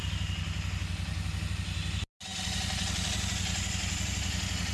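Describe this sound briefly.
Royal Enfield Super Meteor 650's parallel-twin engine idling steadily through its dual exhaust just after starting.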